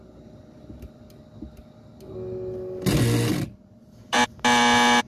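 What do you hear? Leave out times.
Creality CR-6 SE 3D printer's stepper motors driving the print head during auto-leveling: a few faint ticks.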